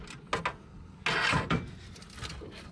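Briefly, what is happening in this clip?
Irregular clunks and knocks of metal tools and parts being handled during work under a car, a dozen or so sharp hits at uneven intervals.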